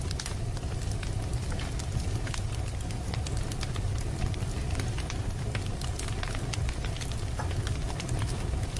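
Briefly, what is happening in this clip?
Wood fire in a fireplace crackling, with irregular sharp pops and snaps over a steady low rumble.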